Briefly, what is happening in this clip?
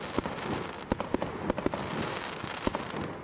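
Aerial firework display: a dense, loud barrage of shell bursts, sharp bangs and crackling stars.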